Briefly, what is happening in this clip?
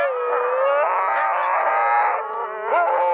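A pack of Siberian huskies howling together in chorus, many voices overlapping and gliding up and down in pitch without a break.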